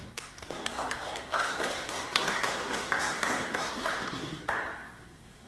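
Applause from a small congregation: several people clapping, building quickly and dying away about five seconds in.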